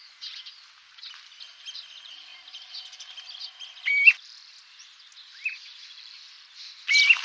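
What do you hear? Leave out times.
Wild birds calling.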